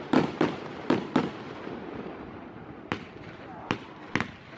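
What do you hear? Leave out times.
Fireworks display.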